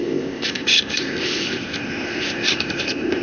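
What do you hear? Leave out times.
Clinks and scrapes of metal camping cookware (a pot, its lid and a mug) being handled.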